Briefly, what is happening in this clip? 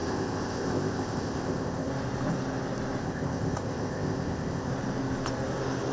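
Steady hum of kitchen machinery, such as ventilation or appliance motors, with a few sharp clinks of utensils or dishes.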